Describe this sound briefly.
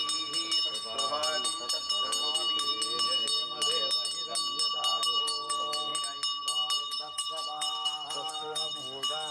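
Men's voices chanting Sanskrit mantras, with a bell rung rapidly and without pause over the chant.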